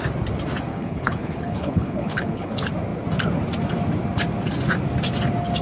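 Footsteps crunching in fresh snow, about two steps a second, over a steady low background rumble.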